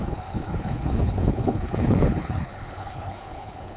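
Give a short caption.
Claas Lexion 670 combine harvester running as it harvests grain: a steady engine and machinery drone with a constant hum.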